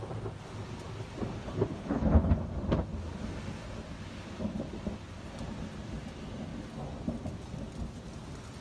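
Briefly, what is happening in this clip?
Heavy rain falling steadily.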